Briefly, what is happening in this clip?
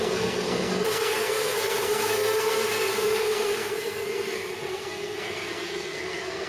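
A pack of Formula 500 speedway cars racing on a dirt track, their engines running hard and steadily.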